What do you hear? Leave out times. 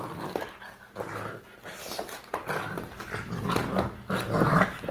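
An adult dog and a puppy play-fighting, growling in short irregular bursts, with scuffling and clicking as they wrestle.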